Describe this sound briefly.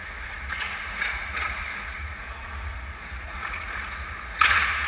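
Ice-rink play: skate blades scraping and carving on the ice, with irregular sharp knocks of sticks and pucks, over a steady low rumble.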